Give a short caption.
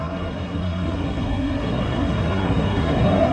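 Green John Deere tractor towing a tri-axle grain trailer coming along a road and passing close by, its diesel engine and tyres growing steadily louder.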